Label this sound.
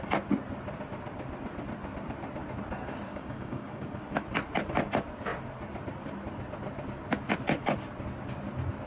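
hammer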